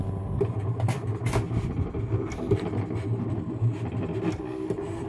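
Silhouette Cameo 2 cutting machine running, its stepper motors whirring and changing pitch as the tool carriage and rollers move, with frequent short clicks.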